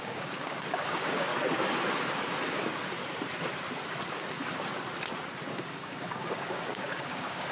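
Wood fire burning with a steady hiss and a few sharp crackling pops, about three in all.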